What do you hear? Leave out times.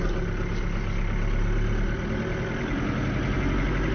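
Fiat 80-90 DT tractor's diesel engine running, heard from inside the cab.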